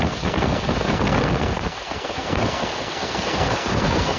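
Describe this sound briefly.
Heavy wind buffeting a microphone held out of a moving train's window, over the steady low rumble of the train running along the track. The loudness keeps fluttering.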